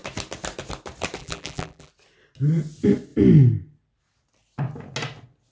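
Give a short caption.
Tarot deck shuffled by hand.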